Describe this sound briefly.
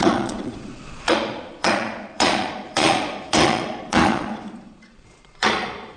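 Wood chisel struck with a mallet, chopping out a mortise in a timber beam.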